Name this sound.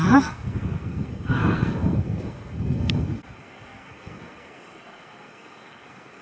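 voice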